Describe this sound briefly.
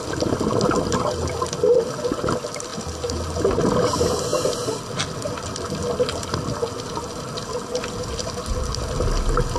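Underwater water noise heard through a camera housing.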